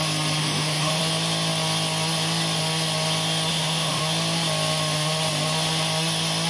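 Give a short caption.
Chainsaw running at steady high throttle, its chain shaving a log as the log spins on a lathe.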